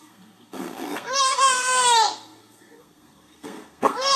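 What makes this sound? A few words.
baby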